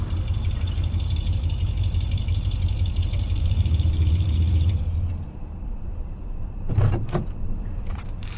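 An old Cadillac's engine idling, then switched off about five and a half seconds in. A car door slams shut with a loud thump about a second and a half later, followed by a few small clicks.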